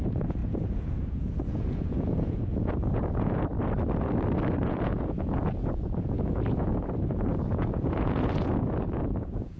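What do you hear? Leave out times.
Wind buffeting the microphone as a snowboard slides fast down cut-up snow.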